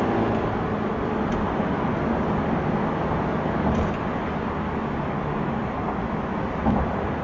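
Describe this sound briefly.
The four-cylinder diesel of a 2015 Mercedes C220d, heard from inside the cabin while driving in city traffic, over steady road and tyre noise.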